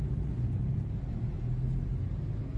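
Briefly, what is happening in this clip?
Car engine and road rumble heard from inside the cabin while driving: a steady low rumble, with the engine note rising and falling a little.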